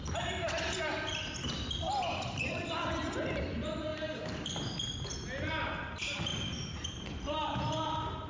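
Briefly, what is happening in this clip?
Basketball bouncing on a wooden gym floor during play, with players calling out. The repeated knocks and voices echo in a large hall.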